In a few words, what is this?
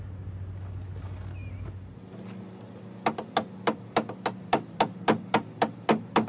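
flint and steel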